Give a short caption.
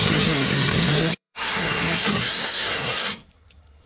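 Cordless drill with a twist bit boring bolt holes down through vinyl plank flooring and the wooden subfloor: a run of short trigger bursts.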